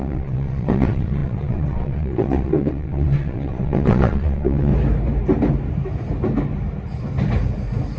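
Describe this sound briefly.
Meitetsu 4000 series electric train running along the line, heard from inside the front cab: a steady low rumble from the wheels and running gear.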